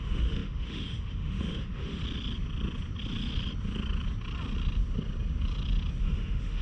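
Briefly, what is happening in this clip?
Tabby cat purring steadily while being stroked, with the soft brushing of a hand over its fur in repeated strokes.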